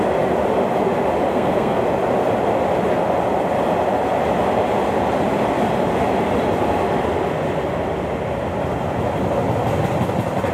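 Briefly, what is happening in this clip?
A freight train of empty car-carrier wagons, hauled by a class 269 electric locomotive, passes without stopping.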